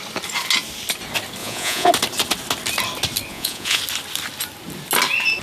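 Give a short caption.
Scattered light clicks and clinks of hand food preparation: raw chicken cut into small pieces with a curved hand blade, and pieces handled on a stainless steel plate.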